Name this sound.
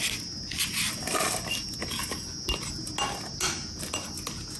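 utensil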